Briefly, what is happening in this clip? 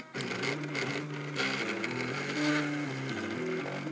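3D printer's stepper motors whining as the print head traces a layer, the pitch jumping to a new steady note with each change of move.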